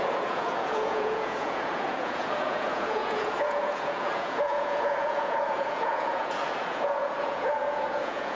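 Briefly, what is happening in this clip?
Dogs barking and whining over the steady murmur of a large indoor crowd.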